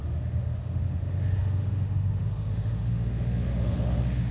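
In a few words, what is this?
light aircraft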